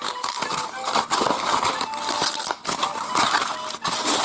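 A toy surprise package being opened by hand: crinkly packaging crackling and tearing, with many small clicks of handling.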